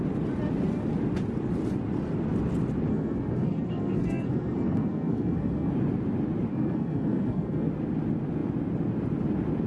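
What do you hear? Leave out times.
Steady engine and road rumble heard from inside a coach bus.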